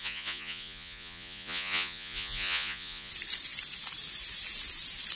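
A knife scraping and cutting the soil-caked stem base of a freshly picked wild mushroom, with light clicks and crackling of dry leaves, a brief rustle about one and a half seconds in. A steady high-pitched drone runs under it.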